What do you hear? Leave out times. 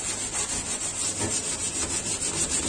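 Steel wool pad scrubbing a stainless steel gas stove top around a burner to scour off stuck-on grime. It is a continuous rasping scrub of quick strokes.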